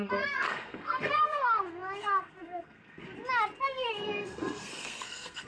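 A young child's high-pitched wordless calls and squeals, several in a row with gliding pitch, followed by a short hiss near the end.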